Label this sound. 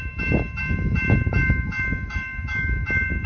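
crossing bell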